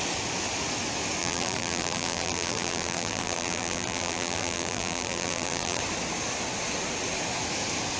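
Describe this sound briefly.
Waterfall sheeting down a rock face and splashing onto the rocks below: a steady, unbroken rush of water.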